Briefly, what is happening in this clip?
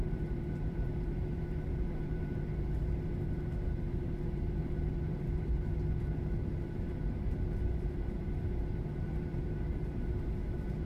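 Airliner cabin noise while taxiing: a steady low rumble with a steady engine whine of several held tones from the plane's engines at low power.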